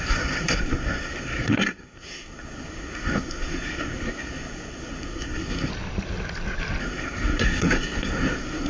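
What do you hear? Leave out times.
Kayak paddling on a river: water swishing around the paddle and hull.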